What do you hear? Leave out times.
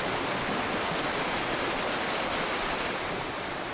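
Ocean waves washing against shoreline rocks.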